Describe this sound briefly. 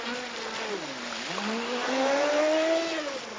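Electric RC speedboat's motor whining as it is throttled on the water.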